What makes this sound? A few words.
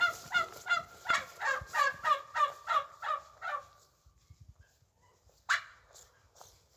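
fowl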